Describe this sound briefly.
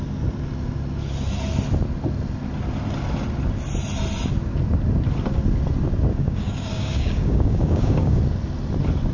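Komatsu tracked forestry harvester running under load, its diesel engine droning steadily while the harvester head processes a log.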